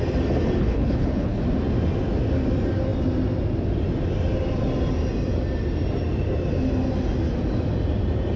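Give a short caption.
A freight train of autorack cars passing close at speed: a steady rumble of wheels on rail.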